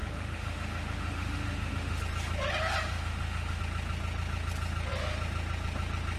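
Vehicle engine idling steadily, a constant low hum, with two short rising calls about two and a half and four and a half seconds in.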